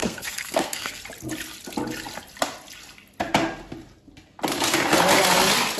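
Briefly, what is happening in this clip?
Water glugging out of an upturned plastic bottle and splashing into a large aluminium pot already part-filled with water, in uneven gulps.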